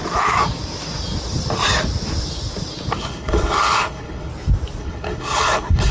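Metal bench scraper scraping across a wooden butcher-block board as biscuit dough is gathered and folded, in several strokes about a second and a half apart. A few short knocks come between the strokes, the sharpest near the end.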